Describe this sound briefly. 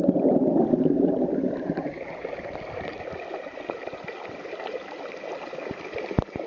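Small waterfall splashing steadily onto rocks and into a shallow pool.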